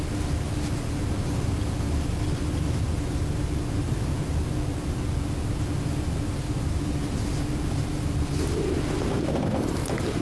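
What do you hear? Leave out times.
Steady rumbling background noise with a constant low hum, the recording's noise floor while the narration pauses.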